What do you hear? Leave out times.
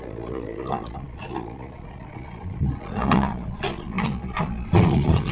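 Caterpillar backhoe loader working its backhoe bucket against an uprooted tree trunk: a low engine hum.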